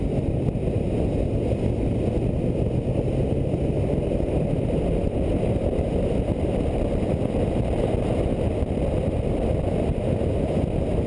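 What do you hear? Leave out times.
Toyota Celica GT-Four ST205 driving, heard from a camera mounted on its roof: a steady, heavy rumble of wind and road noise.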